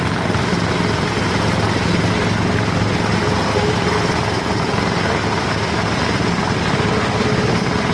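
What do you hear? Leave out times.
Army Super Puma-family transport helicopter lifting off and climbing away. Its rotor beats and its turbines whine steadily, and another helicopter's rotor is turning close by.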